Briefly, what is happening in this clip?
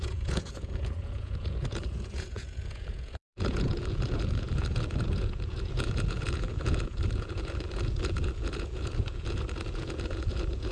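Wind buffeting the microphone over the rumble and rattle of a bicycle riding on a bumpy dirt forest path.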